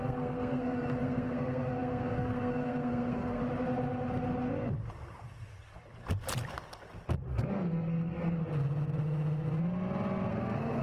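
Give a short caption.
Electric jet drive of a DIY jet kayak, its motors spinning the impeller with a steady whine over rushing water.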